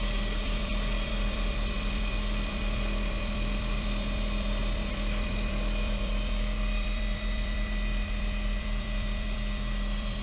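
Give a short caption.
Helicopter in flight heard from inside the cabin: a loud steady drone of engine and rotor, with a high whine over a low hum.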